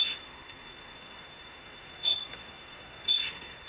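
Three short, high-pitched chirps over faint room noise: one at the very start, one about two seconds in and one about three seconds in, each a brief steady tone with a quick click-like burst.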